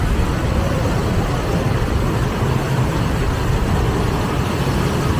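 Steady low rumble of city street traffic mixed with wind buffeting the microphone, with no distinct events.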